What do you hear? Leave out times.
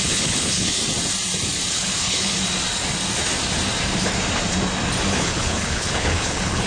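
GWR Modified Hall class 4-6-0 steam locomotive running past with a strong hiss of steam, hauling a goods train.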